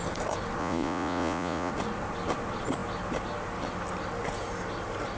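Soft eating sounds: scattered little clicks and mouth smacks of chewing fried instant noodles and of chopsticks working the noodles on the plate, the clearest about half a second in, over a faint steady hum.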